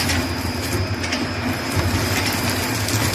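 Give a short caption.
Twin-shaft wood shredder running, its interlocking toothed cutter shafts crushing dry straw and wood waste with continuous crackling and grinding over a steady high whine.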